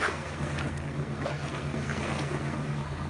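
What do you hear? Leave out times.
Small waves washing at the lake shore over a steady low hum.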